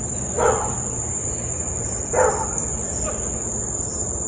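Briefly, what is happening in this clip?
Husky barking.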